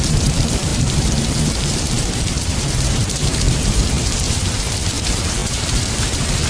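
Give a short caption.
Steady rain falling.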